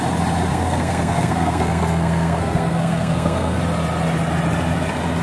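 Rice combine harvester's engine running steadily, a constant hum.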